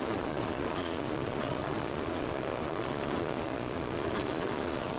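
Large hydraulic excavator working in hard rock: a steady diesel engine and hydraulic noise, with a few faint knocks of rock.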